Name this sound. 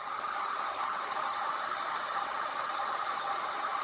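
heat gun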